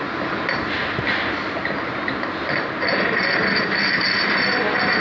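Steel die-adjusting ring of an extrusion crosshead being turned by hand onto the die, metal scraping and clicking on metal. A sharp click about half a second in, then a steady rasp of metal rubbing metal over the second half.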